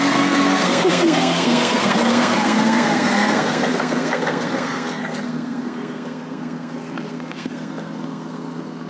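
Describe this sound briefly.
Small kei truck engine working hard under load in four-wheel drive on a steep muddy climb.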